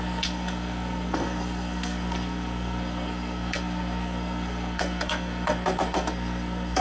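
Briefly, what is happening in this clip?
Handling noise as a camera is carried over to a pot on the stove.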